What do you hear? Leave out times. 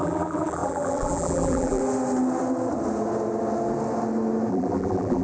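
Several racing-car engines running loud and steady together, their pitches gliding slowly up and down.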